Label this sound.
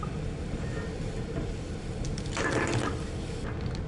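clams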